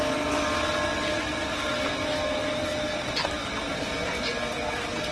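Steady hiss of heavy rain on a city street, with a constant motor hum running underneath and a few sharp ticks.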